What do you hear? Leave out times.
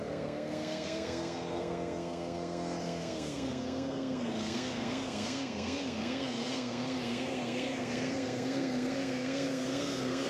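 A pulling truck's engine runs hard under load while dragging the sled. The pitch wavers up and down, and the roar builds steadily.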